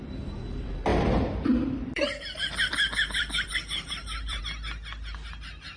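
A person giggling in a rapid, high-pitched laugh of about five pulses a second, starting about two seconds in. A short burst of noise comes just before it, near a second in.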